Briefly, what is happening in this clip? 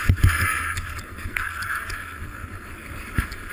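Steady swishing hiss of snow sliding underfoot on a fast descent through powder, over a low wind rumble on the microphone.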